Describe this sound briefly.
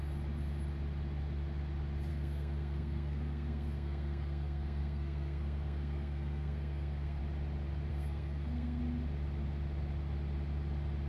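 Semi-truck diesel engine idling with a steady low hum, heard from inside the cab.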